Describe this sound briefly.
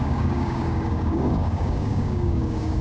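Audi RS5 Cabriolet's V8 engine pulling uphill, heard from inside the cabin.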